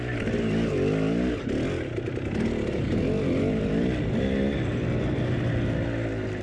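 Dirt bike engine revving up and down repeatedly as the rider works the throttle, settling to a steadier note about four and a half seconds in.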